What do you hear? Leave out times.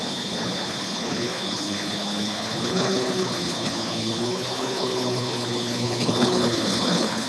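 Small jet boat's engine running across the water, its pitch rising and falling as it revs, over a steady hiss.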